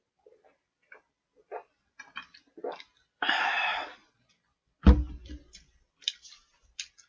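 Swallowing gulps of cola from a plastic bottle, then a breathy exhale. About five seconds in the bottle is set down on the table with a thud, the loudest sound, followed by a few small clicks of handling and chewing.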